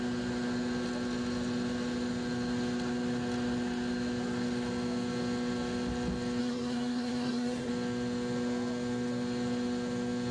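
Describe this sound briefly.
Airliner cabin drone from an MD-82 at takeoff thrust: its rear-mounted Pratt & Whitney JT8D engines give a steady hum with one strong low tone and several fainter tones above it. It holds unchanged through the takeoff roll and climb-out.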